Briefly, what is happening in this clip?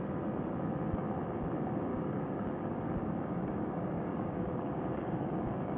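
Fresh Breeze Monster paramotor engine and propeller running steadily at cruise power in flight, its exhaust, fitted with a repaired silencer, sounding pretty good.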